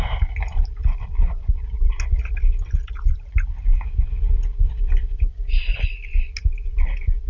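Hooked small fish splashing at the water's surface as it is reeled in to the boat, with a short splash right at the start and another about five and a half seconds in. Under it, repeated low muffled thumps, two to three a second, which are the loudest thing throughout.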